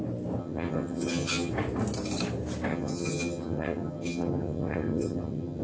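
Irregular light clicks and taps of claws on a hard floor as a Yorkshire terrier and a budgerigar scurry about. A steady low hum runs underneath.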